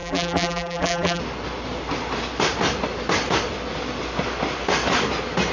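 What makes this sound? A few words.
freight train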